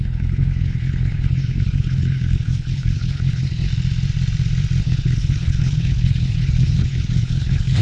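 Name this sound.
motorcycle engine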